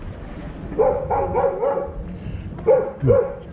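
A dog barking: a quick run of short, pitched barks about half a second in, then two more near the end.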